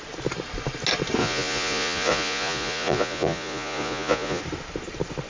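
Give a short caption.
Scattered sharp clicks and taps, about half a dozen.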